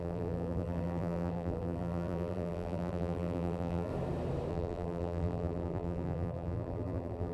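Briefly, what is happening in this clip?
2018 Polaris XCR 800 snowmobile's two-stroke twin engine running under way on the trail.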